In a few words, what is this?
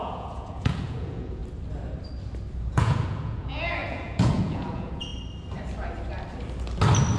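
volleyball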